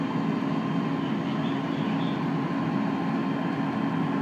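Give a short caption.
Parked fire apparatus diesel engines running at a steady idle: a loud, unbroken low drone with a thin steady whine above it.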